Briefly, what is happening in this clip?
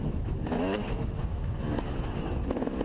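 KTM SX 250 two-stroke single-cylinder motocross engine under way on a dirt track, revving up and dropping back in pitch again and again as the rider accelerates and backs off.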